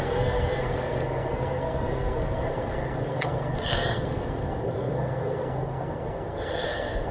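DJI Mini 2 quadcopter's propellers whining as it flies backward and climbs away, the steady tone fading as the drone recedes, over a low rumble of wind. A single sharp click about three seconds in.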